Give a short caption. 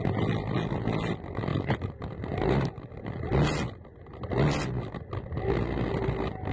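Formula 1 racing tunnel boat's outboard engine running hard at racing speed, with wind and water rush, from on board.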